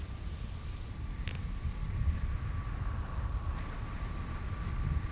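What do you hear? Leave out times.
Wind buffeting the microphone of a paraglider pilot's flight camera, a steady low rush with a few stronger gusts.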